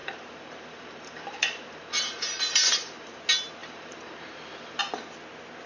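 Metal parts of a Pedders coilover, the steel coil spring and damper body, clinking and knocking together as they are fitted by hand. There is a cluster of clinks between about one and a half and three and a half seconds in, and one more sharp clink about five seconds in.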